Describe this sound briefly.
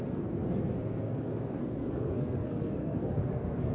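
Steady low rumble of room noise in a large hall.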